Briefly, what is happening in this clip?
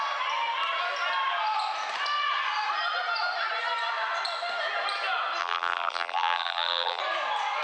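Sound of a youth basketball game echoing in a large sports hall: continuous voices of players and onlookers calling out, with the ball bouncing on the court.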